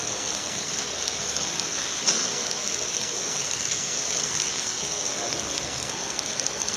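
Model train running along its track amid a steady hiss of hall noise, with one sharp click about two seconds in.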